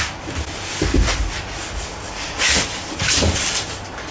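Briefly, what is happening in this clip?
Unpacking sounds: cardboard box flaps and foam packing being handled, with scattered knocks and rustles.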